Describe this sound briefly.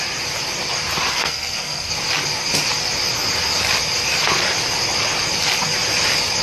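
Night insects chirping steadily in a high continuous drone.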